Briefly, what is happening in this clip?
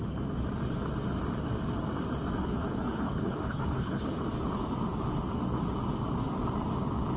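Portable butane gas heater's burner running on a high flame: a steady rushing noise of burning gas, with a faint high-pitched whine above it.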